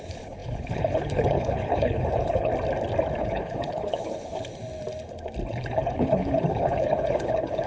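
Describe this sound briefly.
Underwater, muffled through a camera housing.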